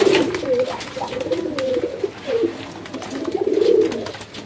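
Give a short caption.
A loft full of domestic fancy pigeons, fantails among them, cooing continuously, many low warbling coos overlapping.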